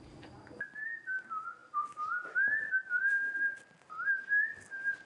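A person whistling a wandering tune: one clear pitch sliding up and down in short phrases, starting about a second in.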